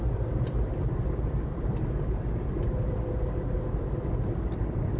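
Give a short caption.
Steady road noise inside a moving car cruising at city speed: low tyre rumble and engine running.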